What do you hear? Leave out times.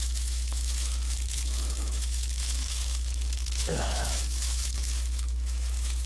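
Plastic wrapping crinkling and rustling as a folded T-shirt is pulled out of its bag and unfolded.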